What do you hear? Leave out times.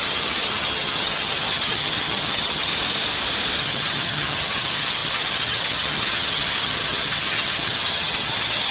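Heavy thunderstorm rain pouring down in a steady, unbroken hiss.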